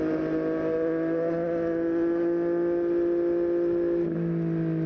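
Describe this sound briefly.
Yamaha MT-09 inline-three engine through a Yoshimura R55 slip-on exhaust, ridden under acceleration.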